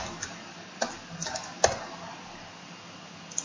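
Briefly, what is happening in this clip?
Computer keyboard keystrokes.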